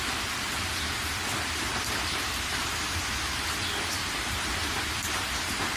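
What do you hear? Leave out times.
Heavy rain pelting a car's windscreen and roof, heard from inside the moving car: a steady dense hiss with scattered drop ticks over a continuous low rumble.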